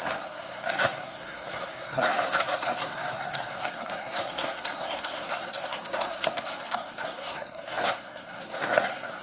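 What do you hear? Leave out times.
Hot caramel sizzling and bubbling in a stainless steel pot as warm whipping cream hits it, with a wooden spatula stirring and scraping against the pot.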